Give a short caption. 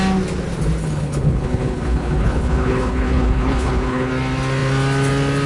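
In-car sound of a B-Spec subcompact race car's four-cylinder engine under hard acceleration.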